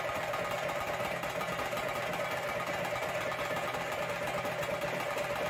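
Chenda drums beaten in a fast, unbroken roll for a theyyam. The rapid strokes run together into a continuous rattle, with a steady ringing tone held over them.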